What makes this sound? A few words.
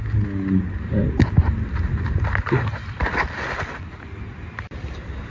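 click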